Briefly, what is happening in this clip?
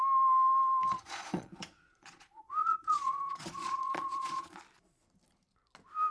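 A man whistling a few long, steady notes of about the same pitch in three phrases.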